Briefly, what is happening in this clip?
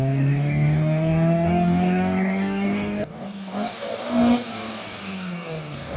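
Historic rally cars driven hard through hairpin bends. An Autobianchi A112 Abarth's small four-cylinder engine revs up and falls back through gear changes.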